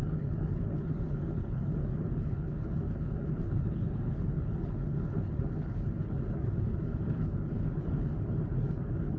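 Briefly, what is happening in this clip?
Steady low cabin rumble of a Boeing 747-8 in flight: the noise of its four General Electric GEnx engines and the airflow, heard inside the passenger cabin, with a faint steady high tone over it.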